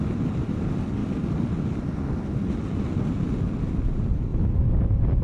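Wind rushing over a motorcycle rider's microphone with the bike's road and engine noise underneath while riding at speed, growing a little louder about four seconds in.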